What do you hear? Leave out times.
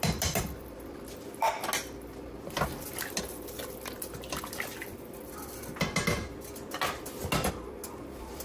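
Spoons and a plate clinking, knocking and scraping against a stainless steel cooking pot as food is tipped in and the stew is stirred.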